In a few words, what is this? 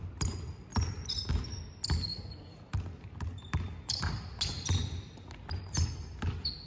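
basketball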